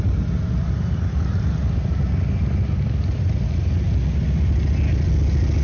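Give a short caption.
Motorcycle engines running loudly, a deep, steady low exhaust note with a fast pulse.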